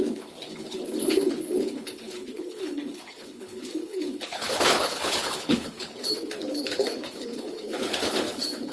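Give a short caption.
A flock of domestic pigeons cooing continuously, many birds overlapping.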